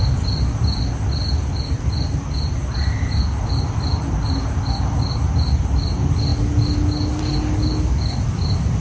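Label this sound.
insect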